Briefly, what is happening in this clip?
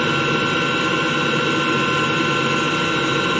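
DIY CNC lathe spindle spinning up to 1200 RPM.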